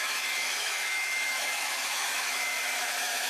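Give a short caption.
Small hand-held hair dryer running on low, a steady rush of air with a thin high whine and a faint low hum, its sound shifting a little as it is moved about.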